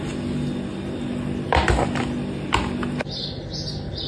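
Two sharp clicks about a second apart over a low steady hum, which stops about three seconds in; faint high chirps follow near the end.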